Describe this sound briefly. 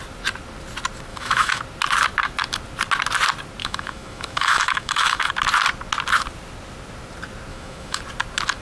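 Plastic Dino Cube puzzle being turned by hand: quick runs of clicking and clacking as its corner pieces twist, in bursts with short pauses.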